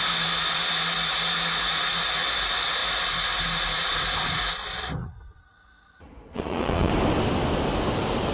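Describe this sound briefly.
Small aerospike rocket engine burning compressed air and gaseous propane: its exhaust jet makes a steady, loud rushing hiss. The hiss comes in four separate stretches, each starting and stopping abruptly, and the third stretch is the loudest.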